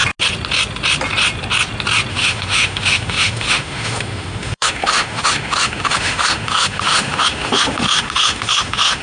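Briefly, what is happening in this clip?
Fresh coconut flesh being scraped out of a half shell with a hand-held metal coconut scraper.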